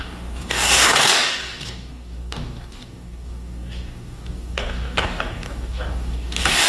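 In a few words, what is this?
cordless drill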